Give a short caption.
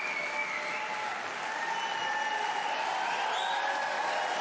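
A concert audience applauding steadily throughout, with scattered voices calling out over the clapping.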